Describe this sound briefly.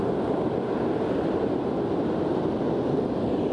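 Steady roar of wind buffeting the microphone, mixed with surf breaking on the beach.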